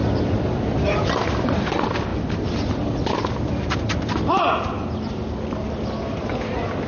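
Tennis ball bouncing and being struck on a clay court, a string of sharp knocks in the first half over a low crowd murmur. About four seconds in, a single loud shout of a voice rises and falls in pitch.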